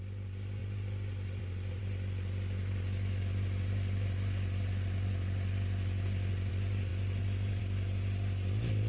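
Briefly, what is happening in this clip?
Ferrari F8 Tributo's twin-turbo 3.9-litre V8 idling.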